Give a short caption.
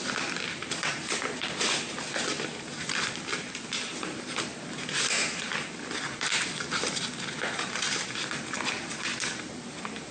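A sheet of paper being folded and creased by hand, pressed against a wooden floor: quiet, irregular paper crinkles and small ticks.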